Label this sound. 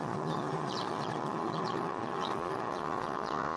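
sparrow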